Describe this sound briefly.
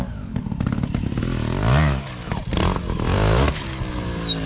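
Trials motorcycle engine revving in short throttle bursts, the pitch rising and falling several times, with sharp clicks and knocks as the bike climbs onto and drops off granite boulders.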